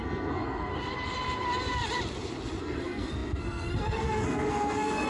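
Radio-controlled deep-vee offshore boat running at speed, its motor giving a high whine. The whine climbs slightly, drops away just after two seconds in, and comes back on at a steady pitch about four seconds in.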